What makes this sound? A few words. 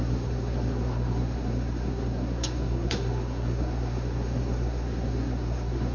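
lab analyzer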